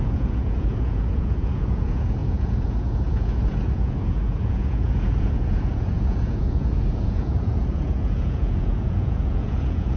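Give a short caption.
Steady low rumble of a moving ferry heard from its open deck: the engines and propellers driving the boat, with the churning wake and wind on the microphone mixed in.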